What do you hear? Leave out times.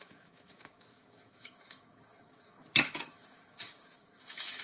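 Stainless steel cookie scoop clinking and clicking against a glass mixing bowl as dough is scooped.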